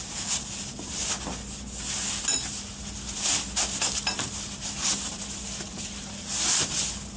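Fabric travel bag rustling and swishing in repeated short strokes as it is worked down over a folded playard, with a sharp click a little under two and a half seconds in and a few lighter clicks about a second later, over a steady low hum.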